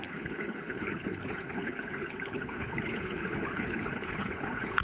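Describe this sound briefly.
Scuba regulator breathing heard underwater through a camera housing.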